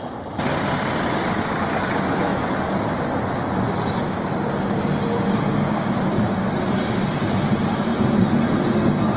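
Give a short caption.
Heritage trams running on street rails.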